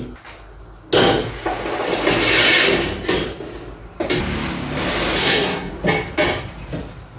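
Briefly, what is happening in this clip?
Raw groundnuts poured from a tray into a metal pot of hot garri.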